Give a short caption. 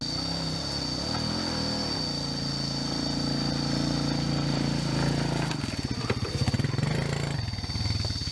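Small motorcycle engines working along a rough dirt trail, their pitch stepping up and down as the riders throttle on and off.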